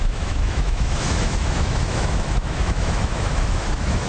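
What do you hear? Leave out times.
Wind buffeting the microphone, a loud, gusty low rumble, over the wash of surf against the jetty rocks.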